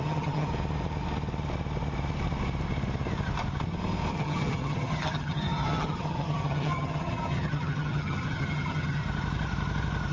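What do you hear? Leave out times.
A 2008 Harley-Davidson Night Rod Special's liquid-cooled Revolution V-twin heard close up from the rear footpeg while riding. The engine runs at a steady speed.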